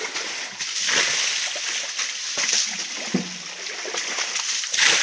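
Shallow stream water splashing and sloshing over rocks, with scattered small knocks and a louder splash about four and a half seconds in.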